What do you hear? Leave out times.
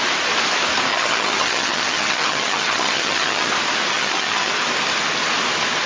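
Steady rain falling on tree leaves: an even hiss of many small drops pattering, with no change in strength.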